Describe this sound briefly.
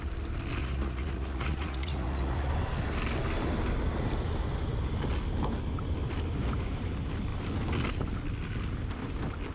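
Zero 10X electric kick scooter riding over a rough gravel road: a steady rumble of wind and tyres with repeated knocking and rattling from the suspension. The knocking comes from a spring with no shock absorber bouncing back sharply at every pothole, plus play in the suspension pivot pin.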